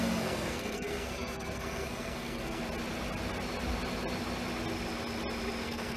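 GM 3400 3.4-litre V6 in a Pontiac Torrent starting up, its revs flaring briefly and falling as it settles into a steady idle within about a second. It is running on a newly fitted serpentine belt and belt tensioner, with a faint high whine that settles along with the revs.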